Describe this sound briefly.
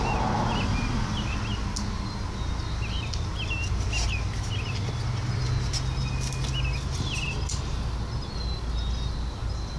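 Birds chirping in the background, short calls repeating again and again.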